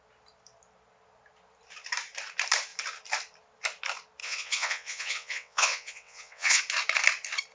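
Black pepper and sea salt mills being twisted by hand, grinding in many quick crunching turns, in a few runs with short pauses. It starts about one and a half seconds in and stops about a second before the end.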